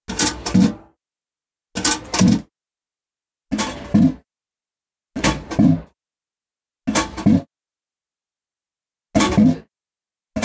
Sound effects > Objects / House appliances
A toilet flush. Lever only. Recorded at Lowe's.